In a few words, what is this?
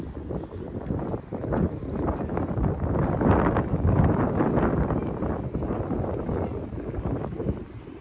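wind noise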